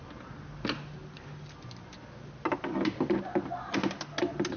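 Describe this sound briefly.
Irregular clicks and knocks of plastic dashboard trim and a screwdriver as a car's glovebox is fitted and screwed into place.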